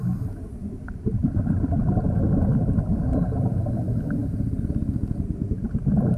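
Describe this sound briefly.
Underwater, a scuba diver breathing through a regulator.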